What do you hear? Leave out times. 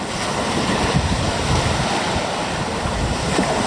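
Surf washing on a beach, with wind buffeting the microphone in uneven low gusts.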